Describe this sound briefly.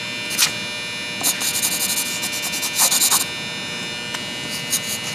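Steady electrical hum with a constant buzzy pitch.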